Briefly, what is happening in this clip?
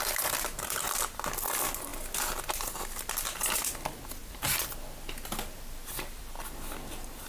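Hands handling and flipping through a freshly opened pack of Pokémon trading cards.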